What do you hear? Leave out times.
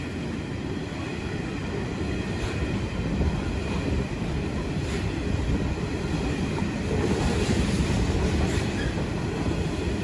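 Freight train of hopper wagons rolling past close by: a steady rumble of wheels on rail with clickety-clack over the rail joints and occasional sharper knocks.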